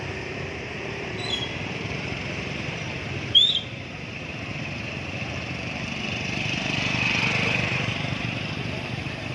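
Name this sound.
motorbike traffic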